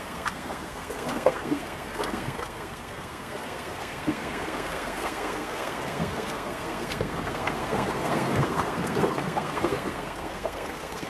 南濱公園, Hualien City - Rocks and waves
sound of the waves
Zoom H2n MS+XY